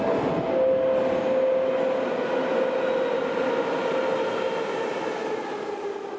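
Type 81-717/714 metro train pulling out of the station into the tunnel: wheels rumbling under a steady traction-motor hum, fading away as it recedes until the sound drops out near the end.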